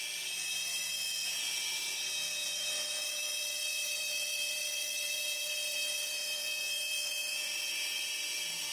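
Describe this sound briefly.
CNC router spindle running with a steady high whine as its bit cuts ½-inch plywood. Underneath, a low motor hum steps up and down in pitch as the gantry moves the head along the cut.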